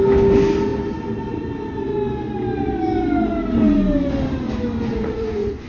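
Berlin S-Bahn class 482 electric train's traction drive whining and falling steadily in pitch as the train brakes to a stop, over the rumble of the wheels. The whine dies away about five and a half seconds in as the train comes to a standstill.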